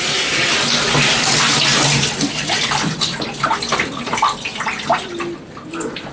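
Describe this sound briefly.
Handheld shower head spraying water that splashes onto wet clothing and into the bathtub.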